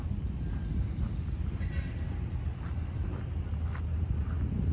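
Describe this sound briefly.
Steady low outdoor rumble of wind on the microphone and distant traffic.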